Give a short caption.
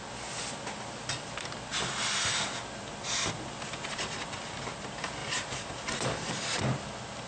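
Scattered small clicks and rustles.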